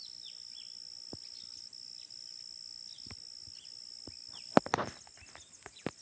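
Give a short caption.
Steady high-pitched drone of insects in forest, with short falling bird chirps now and then. A few sharp knocks break in.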